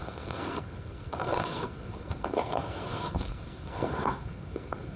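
A hairbrush drawn through long, damp hair: several faint, brief scratchy swishes, one stroke after another, with a few light ticks.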